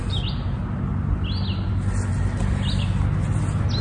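A songbird calling: short high chirps repeated about once a second, over a steady low background rumble.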